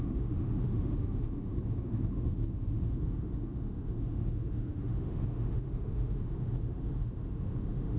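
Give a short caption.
Steady low rumble of a car driving on a winding mountain road, road, engine and wind noise heard from inside the cabin.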